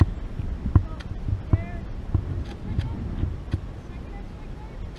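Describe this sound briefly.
A Nerf blaster being primed and fired, sharp clicks and knocks scattered through, over low wind rumble on the microphone. Faint voices come in at times.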